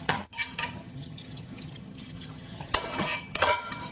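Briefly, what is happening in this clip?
A metal utensil knocking and scraping against a wok as pasta and sauce are scraped out into a glass bowl.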